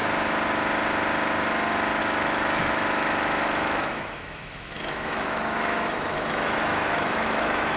Knokke-Heist, Belgique - Construction site
Very heavy works in a construction site. All the coast is concreted. Nearly all buildings, coming from the seventies, have the same problems. This explains there's a lot of renovation works in the same time.